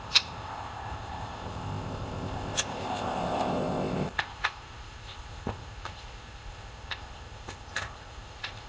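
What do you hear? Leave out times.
Scattered short metallic clicks and taps of a screwdriver prying off lug-nut covers and a lug wrench working the lug nuts on a car wheel, over a low steady hum.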